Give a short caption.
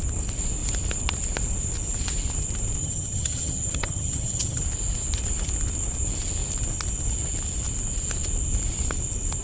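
Night insects, crickets or katydids, calling in a steady high-pitched unbroken chorus, with a fainter lower trill beneath it. Scattered short clicks and a low steady rumble run underneath.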